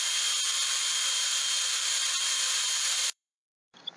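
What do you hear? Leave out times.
Milling machine's face mill taking a light finishing skim pass across a metal L-profile held in the vise: a steady high hiss with a thin steady whine on top.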